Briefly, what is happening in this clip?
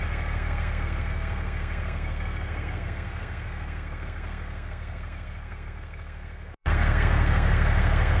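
Steady truck engine idling sound laid over the toy truck, a low even rumble with a faint high whine.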